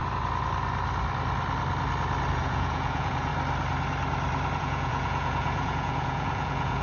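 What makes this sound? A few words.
tractor engine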